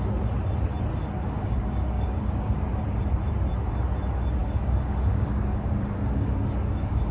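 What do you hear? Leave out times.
Steady low engine hum and road noise of a moving car.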